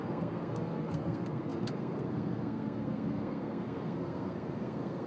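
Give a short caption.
Car cruising at expressway speed, heard from inside the car: a steady drone of tyre and engine noise.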